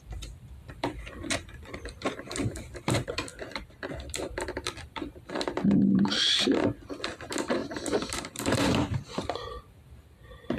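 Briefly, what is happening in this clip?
Scissors snipping at an action figure's plastic and cardboard window-box packaging, with handling rustles: an irregular run of sharp clicks and snips separated by short pauses.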